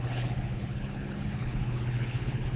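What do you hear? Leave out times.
Large diesel engine idling steadily, a low, even hum with a fine pulse.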